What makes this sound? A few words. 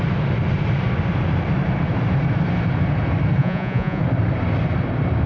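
jet engine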